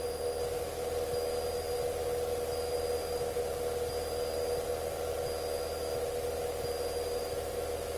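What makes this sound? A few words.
aircraft engine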